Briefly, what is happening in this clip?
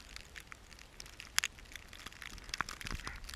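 Snow crunching and crackling as a husky moves through deep fresh snow close by.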